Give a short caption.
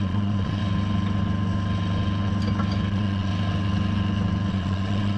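Wood lathe's electric motor running at a steady hum as the mounted spindle turns.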